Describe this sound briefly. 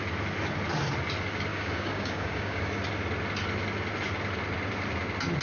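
Poori deep-frying in hot oil in an iron kadai: a steady sizzling hiss.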